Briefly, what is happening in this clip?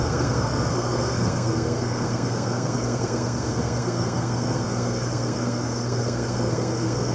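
Steady hum of aquarium equipment, a pump or filter running, under an even hiss of moving water, unchanging throughout.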